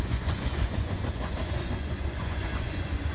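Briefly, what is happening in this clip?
Loaded coal hopper cars of a freight train rolling past at close range: a steady low rumble with the regular clickety-clack of wheels over the rail joints.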